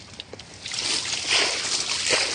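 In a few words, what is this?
water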